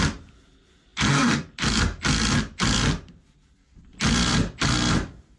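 Cordless impact driver hammering as it drives an 8-inch timber screw into a pine 2x4, run in short bursts of about half a second: one ending at the start, four in quick succession about half a second in, and two more near the end. The screw goes in a little at a time to keep the long screw from wandering and blowing out the side of the thin wood.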